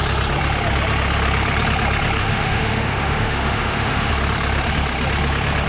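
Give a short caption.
Off-road jeep engine running steadily with a constant low rumble, mixed with the wide, even noise of the vehicle riding over a rough, potholed track.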